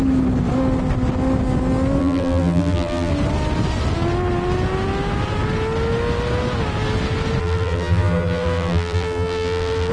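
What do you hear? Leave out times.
F2 racing sidecar's engine heard onboard at race speed.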